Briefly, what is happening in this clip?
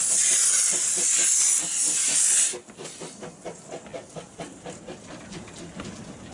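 Narrow-gauge steam locomotive working.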